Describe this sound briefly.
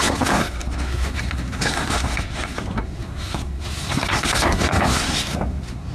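Paper and cardboard packaging being handled: an instruction sheet rustling and a cardboard box insert sliding and scraping, in irregular bursts with scattered sharp clicks and knocks.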